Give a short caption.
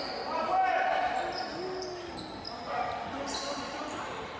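Basketball game in a gym: sneakers squeaking sharply and repeatedly on the hardwood floor, a basketball bouncing, and players and spectators calling out.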